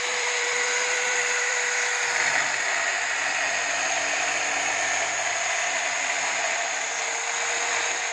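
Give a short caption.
Electric drill clamped upright in a drill stand, running a sandpaper drum as board edges are sanded on it. The motor runs steadily, its pitch shifting a little now and then as the work is pressed against the drum.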